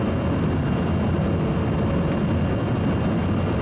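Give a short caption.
Steady cabin noise of an Embraer 175 jetliner in flight, heard from a window seat by the engine: the rush of air and the drone of its GE CF34 turbofan, with a thin steady whine above it.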